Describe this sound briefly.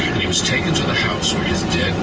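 Steady road and tyre noise inside the cabin of a 2011 VW Tiguan SEL cruising at highway speed. It runs on 18-inch wheels with 50-series tyres, which the owner believes make it noisier than smaller wheels with taller sidewalls would.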